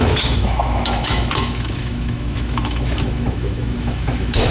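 Sharp metallic clicks from a ratchet-head torque wrench tightening the rocker arm studs on a cylinder head: a few separate clicks, then a quick cluster of clicks near the end.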